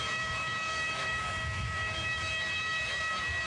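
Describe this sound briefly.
Steady, high-pitched machine whine made of several even tones over a constant hiss, typical of a parked jet airliner's auxiliary power unit running.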